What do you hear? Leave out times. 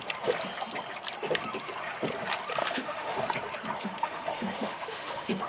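Water lapping and splashing against the hull of a small boat, an irregular patter of small slaps and trickles.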